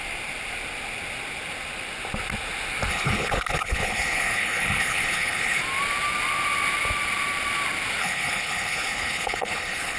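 Whitewater rushing steadily through a big river rapid, as heard from a kayak at its lip. A few sharp knocks break over it, about two and a half seconds in, a louder cluster just before four seconds, and two more near the end.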